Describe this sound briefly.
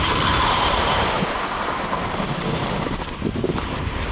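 Skis sliding and scraping over wind-crusted snow on a descent, with wind rushing over the microphone.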